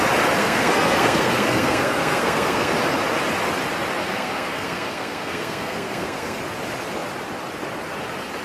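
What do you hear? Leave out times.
Ocean surf: waves washing in as a steady rushing noise that swells and fades in three long, slow surges.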